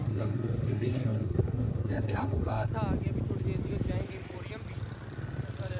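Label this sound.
motorcycle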